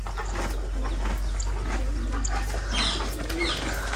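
Horse chewing a mouthful of fresh green fodder, a run of small crunching clicks, with small birds chirping around it; one clear falling chirp about three seconds in.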